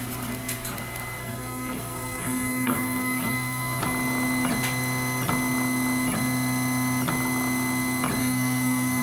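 Stepper motors of a MendelMax 1.5 3D printer whining steadily while it prints the infill of the first layer, the whine shifting at a short tick about once a second.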